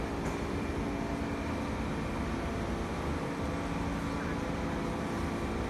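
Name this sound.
train door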